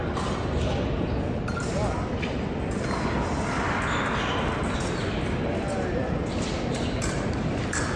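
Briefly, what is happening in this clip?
Busy fencing hall ambience: a steady background murmur of voices in a large, echoing room.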